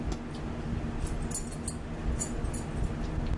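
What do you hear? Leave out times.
Metal forks clinking and scraping against plates while eating, a handful of short, sharp clinks scattered through, over a low steady hum.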